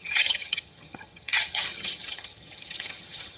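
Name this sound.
tearing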